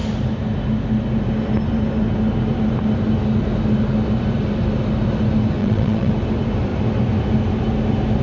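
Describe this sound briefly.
Garib Rath Express ICF coaches pulling out of a station, heard from the open coach doorway.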